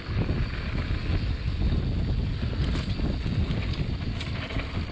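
Wind buffeting the action camera's microphone and a mountain bike's tyres rolling fast over a dirt woodland trail, a steady rumble with a few sharp knocks from the bike, one about halfway through and another a second and a half later.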